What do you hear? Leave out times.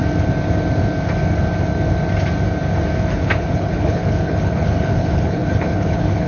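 Front-loading Privileg ProComfort 84614 washer-dryer washing, its drum turning laundry through water with a steady motor hum and whine.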